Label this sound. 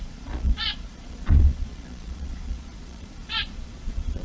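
finch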